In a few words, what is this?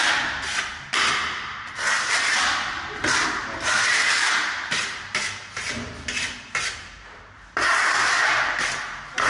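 trowel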